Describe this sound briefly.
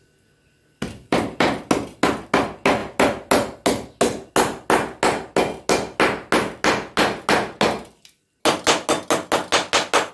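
Metal meat tenderizer mallet pounding a thin sheet of raw meat on a plastic cutting board.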